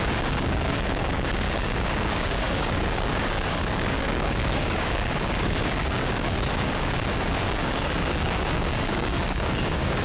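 Loud, steady noise of a car on the move, with heavy wind noise on the microphone.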